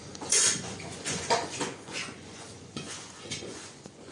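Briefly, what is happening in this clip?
Metal serving skimmer and dishes clinking and scraping as rice is served from a metal tray onto plates, in scattered irregular clinks.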